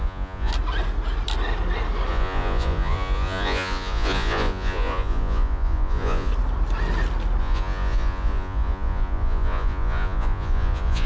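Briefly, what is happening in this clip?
Traxxas X-Maxx electric RC monster truck driving on skatepark concrete.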